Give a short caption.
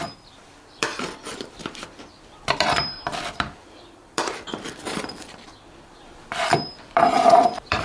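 Handling of freshly baked rolls, a metal baking pan and a wooden serving board.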